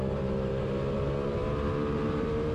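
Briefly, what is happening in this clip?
Suzuki SV650's 645 cc V-twin engine, heard onboard while racing.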